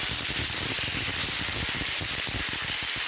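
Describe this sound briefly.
Audience applauding: a steady, dense crackle of many hands clapping.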